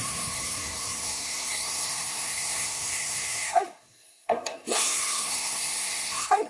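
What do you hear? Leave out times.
Right-angle air die grinder with a wire end brush stripping paint from a cast iron hand wheel: a steady high whine with air hiss.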